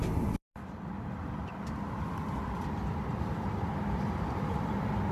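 Steady cabin noise inside a jet airliner, with a brief dropout about half a second in.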